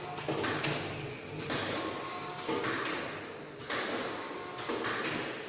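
Hair dye and shampoo sachet packing machine running, its cycle repeating about once a second: a sharp clack followed by a hiss that fades before the next one.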